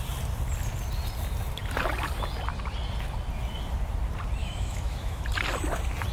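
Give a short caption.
Oars of a wooden rowboat dipping and pulling through the water.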